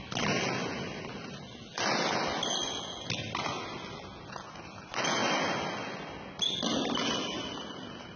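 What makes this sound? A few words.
impact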